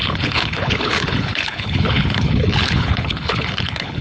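Wind and water around an outrigger fishing boat, with scattered irregular knocks and rustles as a fishing net is hauled aboard by hand.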